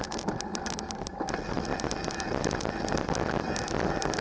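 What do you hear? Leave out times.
Trek Stache 7 mountain bike riding a rocky dirt trail: tyres crunching over gravel and stones under a steady rush of wind on the microphone, with irregular knocks and rattles from the bike as it hits rocks.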